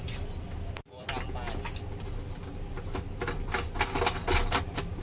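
A run of sharp clicks and taps as a Garmin fish finder display is handled and pressed on its console mount, over a steady low hum. The sound cuts out briefly about a second in.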